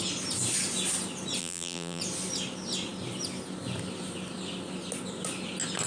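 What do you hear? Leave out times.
Chick peeping from inside a partly cracked egg that it cannot hatch out of.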